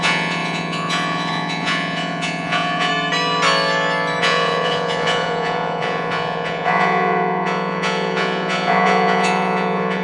Lieu-dit Les Pres Du Roy, Le Quesnoy, France - Le Quesnoy - Carillon
Le Quesnoy - Carillon
Maitre Carillonneur : Mr Charles Dairay
France métropolitaine, France